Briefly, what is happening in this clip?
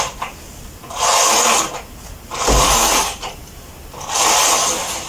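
Three long rustling swishes.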